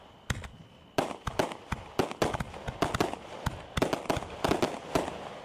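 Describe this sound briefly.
Aerial fireworks going off.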